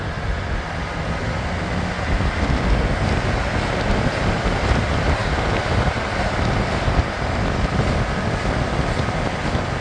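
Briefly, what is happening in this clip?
Wind buffeting the microphone: a steady rushing noise with a heavy, gusting low rumble.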